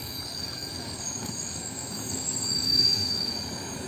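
Passenger train rolling into the station and braking, its rumble overlaid by a steady high-pitched squeal that grows loudest about two and a half seconds in.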